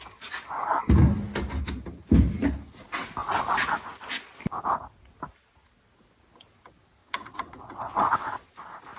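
Metal engine parts being handled during a teardown: two loud knocks about a second apart, then intermittent scraping and rubbing of metal on metal.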